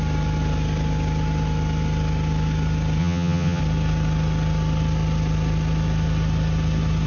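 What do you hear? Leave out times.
MK3 Toyota Supra's turbocharged inline-six running loud at a steady speed.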